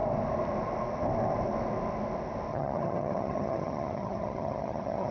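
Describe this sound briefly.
Road traffic crossing the bridge overhead: a steady rumble that swells several times.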